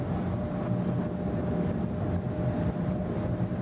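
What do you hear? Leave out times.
Ride noise heard inside a Metro-North M7A electric multiple-unit car running at speed: a steady rumble of wheels on rail with a constant low hum.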